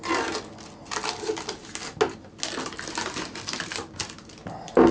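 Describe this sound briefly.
A hollow painted polycarbonate RC truck body being handled on a desk.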